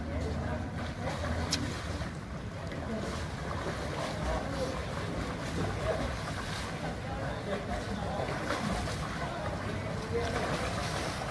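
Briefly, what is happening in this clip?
Swimmers splashing and kicking in a pool, a steady wash of churned water, with indistinct voices in the background.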